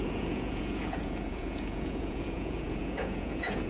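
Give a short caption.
Sewer suction and jetting truck's engine running steadily.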